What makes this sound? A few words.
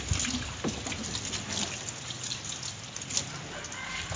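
hose water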